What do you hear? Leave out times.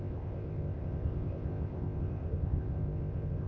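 Scania K320UA city bus heard from inside the cabin while driving.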